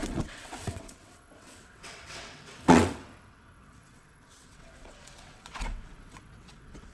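Handling noises as a cardboard shipping case and shrink-wrapped aluminium card briefcases are moved about on a table: rustling and light knocks, with one loud thump about two and a half seconds in and a softer knock a few seconds later.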